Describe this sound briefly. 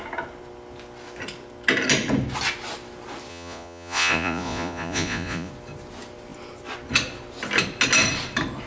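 Steel tools and ball joint press parts clanking and knocking against each other.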